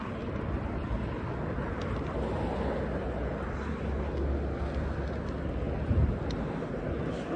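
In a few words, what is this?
traffic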